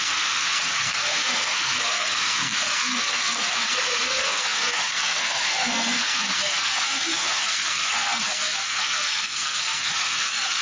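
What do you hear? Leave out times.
Heavy rain falling steadily: a dense, even hiss of rain on foliage, road and roof.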